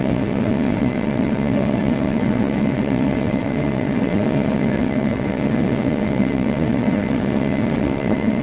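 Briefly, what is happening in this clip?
Combine harvester running steadily while it harvests and unloads grain on the go through its unloading auger, heard from inside the cab as an even drone with a faint high whine above it.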